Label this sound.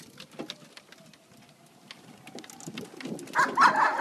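dog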